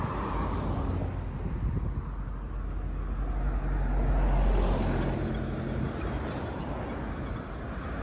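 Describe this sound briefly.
Road traffic passing close by.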